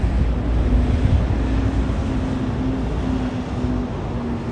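Wind buffeting the microphone over city street traffic noise, a steady low rumble, with a faint low hum-like tone that comes and goes in short pieces from about a second in.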